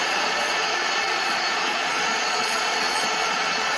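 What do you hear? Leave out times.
Steady stadium crowd noise, a dense, even wash of many voices with no single voice standing out.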